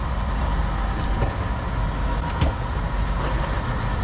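Fishing boat's engine running steadily under wind and water noise, with a few sharp knocks on deck, once about a third of half a second in and again around two and a half seconds in.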